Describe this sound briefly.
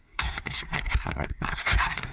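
Footsteps and rustling of someone walking along a leaf-littered forest trail and pushing through brush, with camera handling noise and a constant deep rumble on the microphone.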